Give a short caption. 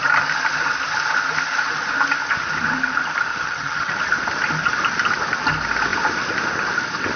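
Water rushing and splashing along the hull of a J-22 sailboat under sail, with wind buffeting the microphone.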